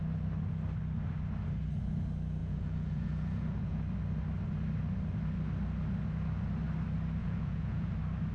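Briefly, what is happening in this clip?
A vehicle's engine running steadily with a low drone, together with road noise, as heard during a ride.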